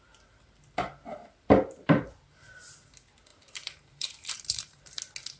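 Clear plastic piping bag crinkling as hands squeeze and work it: a few sharp crackling bursts about a second in, then a run of small crackles.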